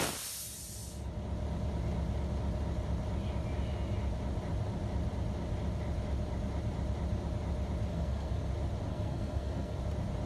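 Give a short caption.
Passenger train rolling slowly on the rails.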